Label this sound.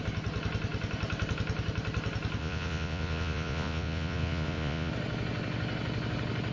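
hand tractor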